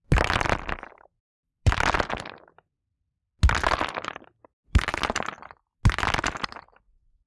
Sound effects > Natural elements and explosions
rock impact and debris fall 01062026
sounds of rock hits and rubble fall sounds. some rock falls were layered and one of them is pitched down to make them bigger.
elemental, movement, hit, debris, gravel, avalanche, falling, fall, rocks, rock, impact, earth, stone, dirt, hits, rubble, pebbles, drop, stones